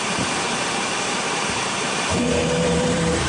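Stepper motors of an UP! Mini 3D printer moving the print head to the next calibration point: a whine of several steady pitches about two seconds in. It lasts about a second, then stops, leaving a low hum over a steady hiss.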